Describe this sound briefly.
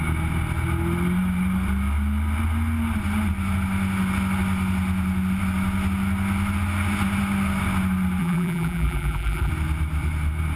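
Legend car's Yamaha four-cylinder motorcycle engine heard onboard at racing speed. Its pitch climbs under acceleration and drops back when the throttle comes off for corners, several times over.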